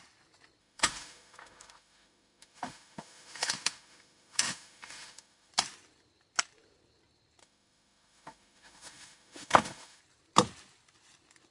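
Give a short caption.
Repeated chopping.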